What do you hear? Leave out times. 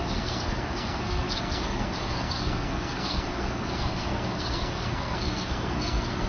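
Outdoor ambience.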